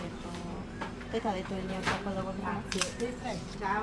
Corso Roma, Serra De Conti AN, Italia - inside caffé italia
ambience of the small bar, wooden walls, people ordering some meals, radio and refrigeration fans on the background.
(xy: Sony PCM-D100)